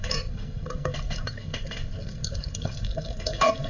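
Beer being poured from a bottle into a glass: liquid splashing and gurgling, with many small clicks and pops. A sharper glassy clink comes near the end.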